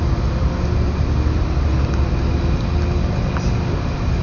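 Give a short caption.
Steady low rumble of road traffic passing close by.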